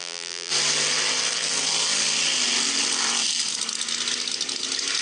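Two vintage drag cars, a red Corvette and a black hot-rod coupe, accelerating hard off the start line at full throttle. Their V8 engines run loud, then sound fainter from about three and a half seconds in as the cars pull away down the strip.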